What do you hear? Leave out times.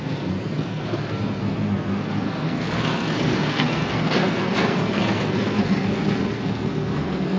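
A motor vehicle passes close by.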